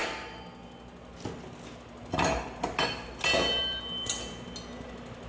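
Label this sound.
ratchet wrench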